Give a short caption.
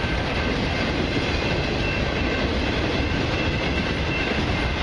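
Freight train of covered hoppers and autorack cars passing at speed: a steady rumble and rattle of car bodies and wheels on the rails.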